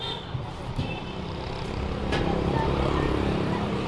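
Street traffic with a motor vehicle's engine running close by, a steady low hum. Short horn toots sound twice in the first second and a half.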